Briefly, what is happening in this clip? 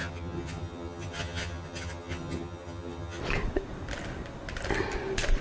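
Plastic puzzle cube layers being twisted by hand: a run of quick clicks and clacks.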